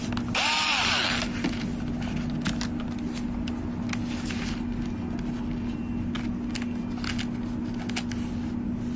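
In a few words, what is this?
electric screwdriver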